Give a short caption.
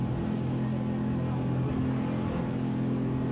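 Speedboat engine running hard at speed, a loud steady drone, heard from inside the cabin over the rush of water and spray against the hull and windows.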